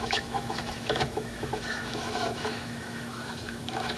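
Sheets of paper rustling and sliding as they are shifted and laid in place by hand, with a few soft taps.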